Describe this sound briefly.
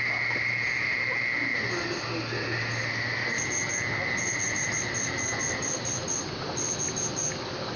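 Night insect chorus of crickets.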